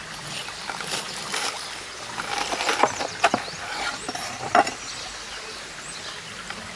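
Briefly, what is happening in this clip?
Steady rush of a nearby river.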